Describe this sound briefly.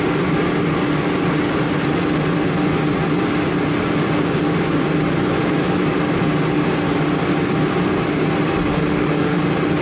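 Steady mechanical hum with a low drone that does not change: the Kitamura CNC milling machine idling, not cutting, with the blade held on its fixture.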